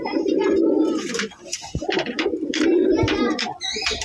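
Domestic pigeons cooing in their loft: two long, low coos, the first through the opening second and a half and the second from about two and a half seconds in, with a few light clicks between them.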